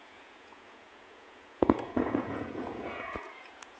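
Handling noise from fingers on a phone filming: quiet for the first two seconds, then a sudden sharp knock followed by a couple of seconds of rubbing and crackling, with a few smaller clicks near the end.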